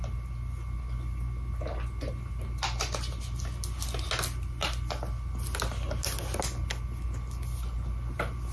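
A string of light clicks and plastic crackles from a plastic water bottle being handled while taking a pill, sparse at first and busiest from about one and a half to six and a half seconds in, over a steady low hum.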